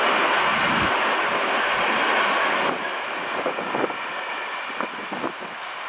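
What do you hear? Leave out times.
A passenger train of a vintage diesel railcar set and coaches rolling past on the tracks.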